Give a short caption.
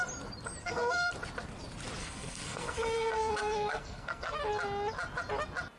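A brief deep underwater rumble with bubbling.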